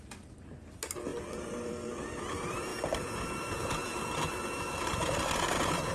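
KitchenAid electric hand mixer switched on with a click about half a second in, its motor whine rising in pitch as it speeds up and then running steadily, beaters working a thick cookie dough in a stainless steel bowl.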